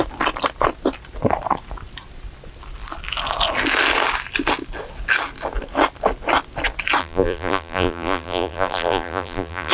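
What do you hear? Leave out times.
Crunching bites and chewing of fried, cheese-filled sweet rice dough snacks (cheese balls and a mozzarella stick).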